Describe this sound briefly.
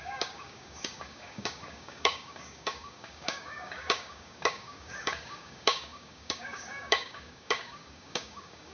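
Steady rhythmic knocking.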